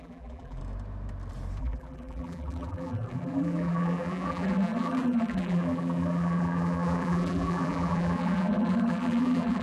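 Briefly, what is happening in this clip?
MGF's Rover K-series four-cylinder engine accelerating, its note climbing steadily.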